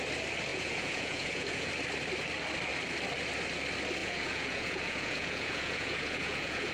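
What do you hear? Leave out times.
Small rock waterfall pouring steadily into a koi pond, a constant splashing hiss of falling water.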